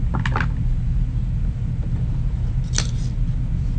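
Cut paper collage pieces being handled and pressed down by hand: soft rustles about half a second in and a light tap about three seconds in, over a low steady hum.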